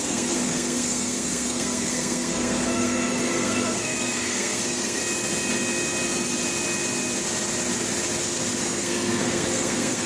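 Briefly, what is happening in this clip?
Steady din of an automatic short-cycle melamine laminating hot press line running, a constant machine hum with a few held tones over an even mechanical noise.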